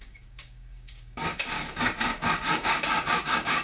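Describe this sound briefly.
Hand hacksaw cutting a thin metal angle strip.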